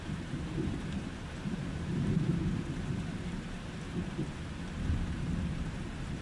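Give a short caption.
Thunder rolling over steady rain.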